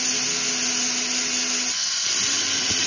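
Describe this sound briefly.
Electric angle grinder with an abrasive disc grinding down the weld around the bearing bore of a metal truck differential housing. The motor hum dips and recovers several times as the disc is pressed into the metal.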